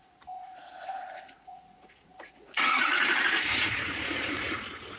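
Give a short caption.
A pickup's door-open warning chime pings repeatedly.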